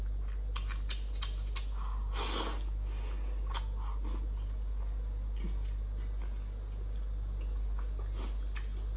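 Close-up eating sounds: wet clicks and smacks of chewing, and a short slurp about two and a half seconds in. All of it sits over a steady low hum, which is the loudest sound.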